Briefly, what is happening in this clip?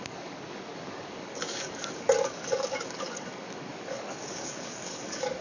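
Shallow stream running steadily over stones while a metal pot is dipped and swirled in the water.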